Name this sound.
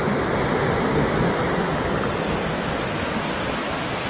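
rushing water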